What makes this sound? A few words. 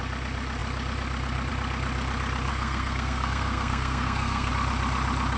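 light aircraft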